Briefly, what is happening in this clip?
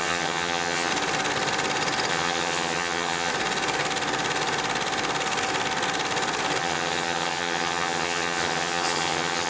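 Super 8 film projector running: a steady mechanical whir and hum with a constant whine, unchanged from start to finish.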